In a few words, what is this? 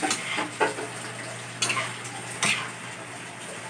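spatula stirring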